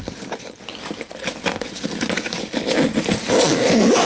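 Nylon backpack being handled: fabric rustling and crinkling with small scattered clicks from its zipper pulls and buckles, a little louder near the end.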